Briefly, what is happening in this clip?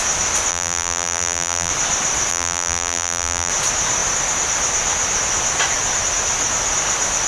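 Crickets chirring in a steady, unbroken high-pitched trill, with a few faint ticks.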